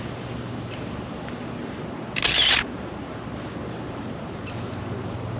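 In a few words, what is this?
noise burst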